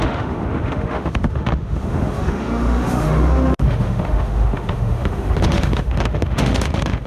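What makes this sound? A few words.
wind noise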